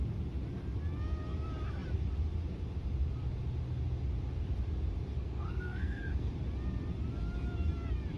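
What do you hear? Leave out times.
Steady low rumble inside the cabin of a Boeing 777-300 as it taxis, with faint passenger voices now and then.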